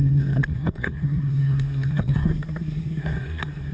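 Mondial Shake ride running at speed: a steady low machine drone that dips briefly a couple of times, with many sharp knocks and rattles from the moving car.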